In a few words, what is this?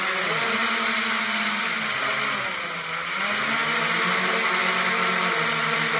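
drone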